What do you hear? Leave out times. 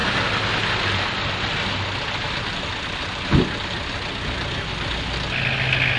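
Land Rover Defender driving through a muddy water hole, with water and mud splashing.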